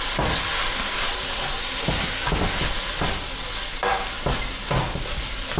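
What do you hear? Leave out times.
Cabbage sizzling faintly in a skillet on the stove while it is stirred.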